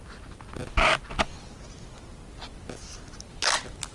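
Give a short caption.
Scattered rustles and scrapes of a product box being handled and worked at while it resists opening.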